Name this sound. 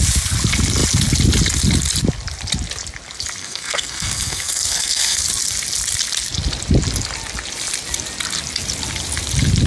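frying eggs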